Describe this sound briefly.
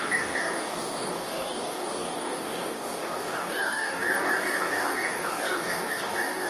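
Birds calling.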